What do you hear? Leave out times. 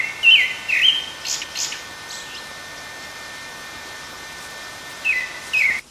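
A bird calling.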